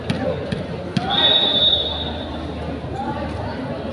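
A few sharp knocks of a ball bouncing on a concrete court, then a steady, high whistle blast a little over a second long: a referee's whistle signalling the serve. Crowd chatter echoes in the large hall throughout.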